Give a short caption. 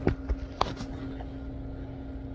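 Push Pop candy being handled and licked.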